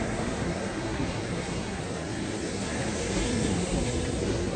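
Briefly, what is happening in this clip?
Sea surf breaking steadily on a sandy shore, with wind gusting on the microphone.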